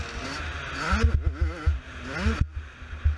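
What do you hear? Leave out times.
Kawasaki KX85 two-stroke motocross bike engine racing hard, its pitch climbing and dropping again and again with throttle and gear changes.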